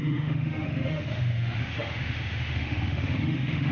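An engine running steadily, a low hum that shifts slightly in pitch.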